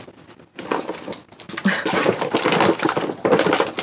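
Bags and packaging rustling and crinkling as they are rummaged through, louder from about a second in.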